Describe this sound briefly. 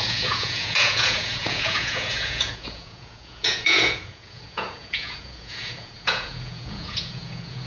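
Metal spatula scraping and clanking against a wok as pineapple and beef are stir-fried.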